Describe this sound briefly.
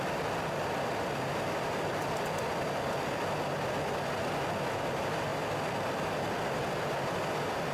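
Steady rush of airflow and engine noise heard inside an airliner cockpit in flight, unchanging throughout, with a faint high steady whine above it.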